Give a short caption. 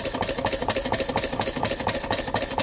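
Homemade Coke-can Stirling engine running, its crank and flywheel turning with a fast, steady mechanical clatter.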